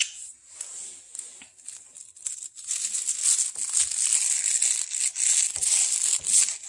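Crinkling and rustling from a plush toy being shaken and waved at puppies, with scattered light clicks at first and a steady loud rustle from about two and a half seconds in.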